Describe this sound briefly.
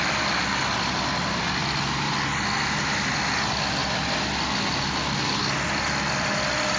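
Tractor diesel engines running steadily under heavy load while hauling an overloaded sugarcane trailer.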